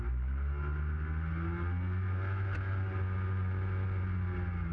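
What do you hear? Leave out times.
Aeroshute powered parachute's engine and propeller throttled up for takeoff.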